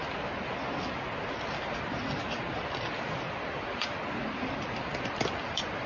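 Carbon-steel knife whittling a dried pear branch: faint scraping cuts with a few sharp clicks as the blade bites and snaps off shavings. The loudest click comes about three and a half seconds in, and a few smaller ones follow near the end.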